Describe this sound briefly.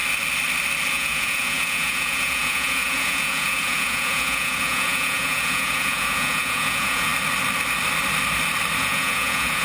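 Turbine engine of a CompARF Flash RC jet running steadily in flight, mixed with air rushing past a camera mounted under the fuselage. The steady sound holds at one level throughout.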